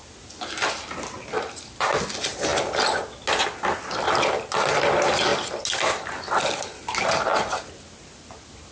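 Wooden chopsticks stirring and lifting thick kalguksu noodles in broth in a plastic container: irregular wet swishes and clicks, starting about half a second in.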